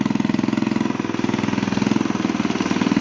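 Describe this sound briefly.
Small motorcycle engine of a custom fat-tyre Honda Chaly running and being revved, its pitch rising and falling.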